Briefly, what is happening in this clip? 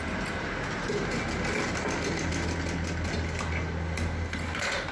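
Satyam sewing machine running steadily, stitching fabric.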